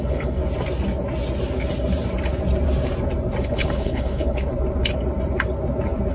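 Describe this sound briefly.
A man chewing a mouthful of sausage in a bun.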